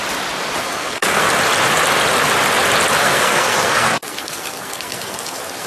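Blackburn Fork river running over shallow rocky riffles, a steady rush of water. It jumps suddenly louder about a second in and drops suddenly quieter about four seconds in.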